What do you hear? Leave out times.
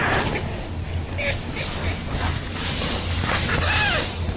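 One-week-old Ragdoll kittens mewing faintly.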